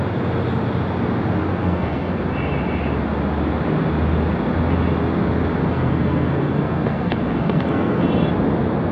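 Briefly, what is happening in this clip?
Steady rushing of a fast, muddy river over rapids.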